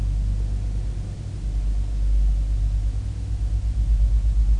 chamber cistern, wine cellar, Maribor - echo, silence, words
wine cistern from 1888, chamber size, vaulted, all covered with glass tiles